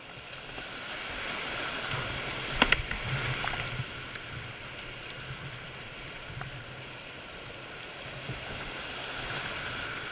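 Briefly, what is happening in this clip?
Rushing river rapids and paddle splashes around a whitewater kayak.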